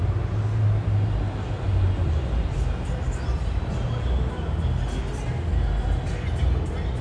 neoscenes: late night George Street